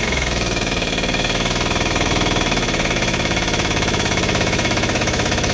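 Pneumatic impact wrench hammering rapidly and continuously as it drives a Lisle 34400 exhaust pipe expander, stretching the end of a thick-walled steel exhaust pipe. It starts abruptly.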